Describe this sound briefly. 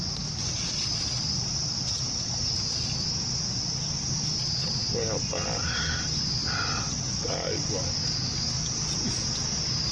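A steady, high-pitched chorus of insects that wavers slightly in pitch.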